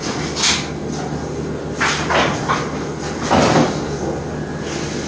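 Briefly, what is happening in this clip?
Scattered short rustles and light knocks of things being handled.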